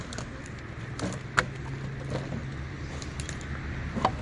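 Wooden poles knocking against each other as one is pulled from a pile: a few sharp knocks, the loudest near the end, over a steady low hum.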